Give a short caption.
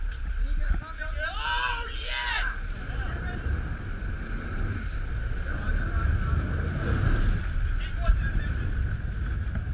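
Sport-fishing boat running hard astern, with heavy rushing and splashing water at the stern and wind on the microphone.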